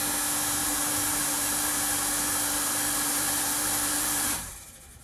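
Handheld electric power tool motor running steadily under power for about four and a half seconds, then switched off and winding down.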